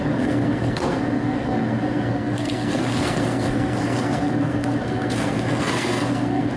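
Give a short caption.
Dishes and utensils clinking and knocking now and then in a kitchen over a steady hum.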